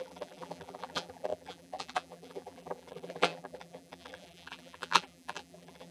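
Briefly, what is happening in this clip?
Screwdriver turning screws into the plastic cabinet of a Philips RM210 cassette recorder, with irregular clicks and light knocks from the plastic case being handled; a few sharper clicks stand out.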